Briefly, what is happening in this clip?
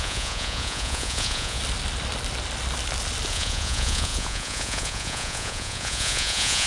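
Tomahawk steak sizzling as it sears on a hot cast iron skillet over a wood fire.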